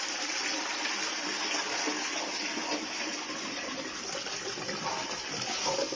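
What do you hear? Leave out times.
Newly fitted wall-mounted plastic flush cistern flushing on test: water rushing and hissing steadily.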